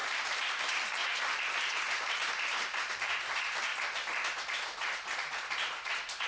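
Audience applauding and clapping, dense at first and gradually dying down. The last acoustic guitar chord fades out underneath in the first moment.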